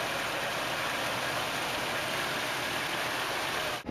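Cruise boat's engine running steadily with a constant rushing noise, which cuts off abruptly near the end, followed by a brief low thump.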